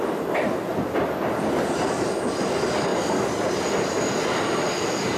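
New York City subway train running along the track, heard from inside the car: a loud, steady rumble. About two seconds in, a steady high whine joins it.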